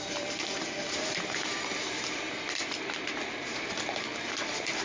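A sheet of paper handled and folded, rustling with scattered, irregular crackles and soft ticks as it is creased.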